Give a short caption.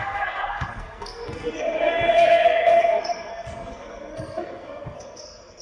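A basketball bouncing on a wooden sports-hall floor in irregular thumps as play moves up and down the court, mixed with players' shouts echoing in the hall.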